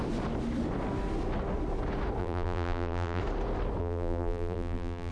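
Taiga Orca Carbon electric jet ski under way at speed: wind buffeting the microphone and water rushing past the hull, with a faint steady whine from the electric drive that steps up in pitch about half a second in.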